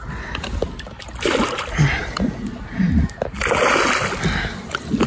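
A hooked tilapia fighting the line and thrashing at the water's surface, with a loud splash about three and a half seconds in.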